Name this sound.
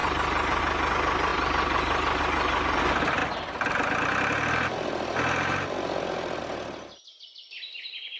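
engine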